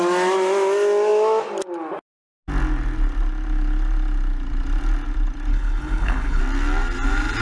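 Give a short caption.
Ferrari 360 Modena's 3.6-litre V8 heard at the exhaust tips under hard acceleration, the pitch climbing.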